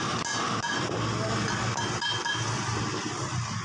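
A hammer tapping on the steel parts of a Fiat 480 tractor's front spindle: about six sharp, ringing metal-on-metal strikes at an irregular pace in the first two and a half seconds.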